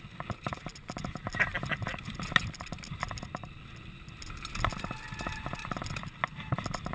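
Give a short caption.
Mountain bike rattling and clattering as it rides fast down a rough dirt trail, a dense run of short knocks from the bike jolting over bumps, heard through a GoPro HD Hero2 action camera.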